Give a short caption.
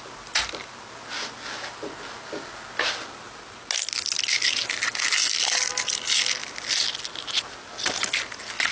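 Close-up ASMR food sounds.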